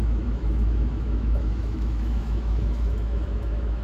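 Steady low rumble of an ICE train running, heard from inside the carriage.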